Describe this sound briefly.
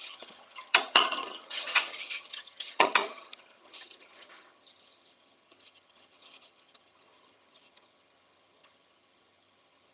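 Empty aluminium soda cans handled and set down on a desk.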